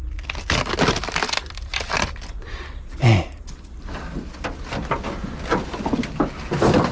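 Crackling and rustling of dry brush and leaves, with many scattered sharp snaps. A brief low falling sound comes about three seconds in.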